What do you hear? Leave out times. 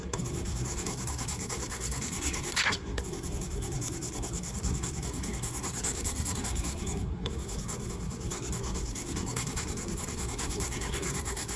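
Graphite pencil rubbing across paper as it shades a broad area, held slanted so the side of the lead lies almost flat on the sheet. The sound is a faint, steady scratchy hiss.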